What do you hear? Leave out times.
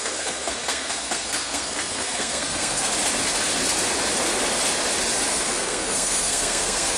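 Freight train cars rolling past close by: steady, loud rumble and rattle of steel wheels on the rails.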